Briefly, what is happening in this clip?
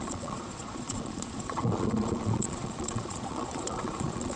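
Muffled underwater water noise heard through a submerged camera.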